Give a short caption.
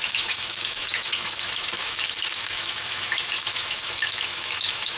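Okra and codfish fritters shallow-frying in hot oil at medium-high heat: a steady sizzle full of small crackles and pops.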